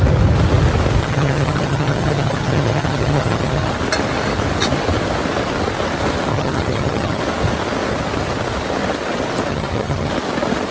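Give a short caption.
Heavy rain falling steadily.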